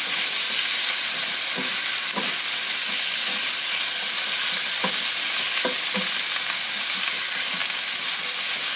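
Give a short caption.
Raw chicken pieces sizzling in a hot nonstick frying pan with fried ginger strips.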